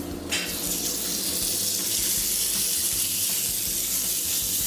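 Cubes of venison sizzling in oil on a hot flat-top griddle: a steady hiss that starts about half a second in as the meat goes down, then holds even.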